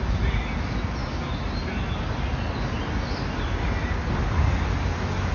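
Low steady rumble of a motor cruiser's engine passing along the river, with small birds chirping faintly over it.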